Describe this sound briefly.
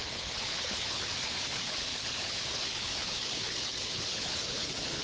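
Steady, even hiss of rushing water from muddy storm runoff streaming along the roadside after a short spell of hard rain.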